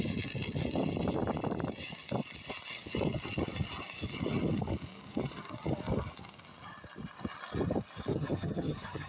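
Stick-welding arc burning along the mitred seam of a pipe elbow: struck right at the start, it keeps up a steady crackling sizzle with an irregular popping.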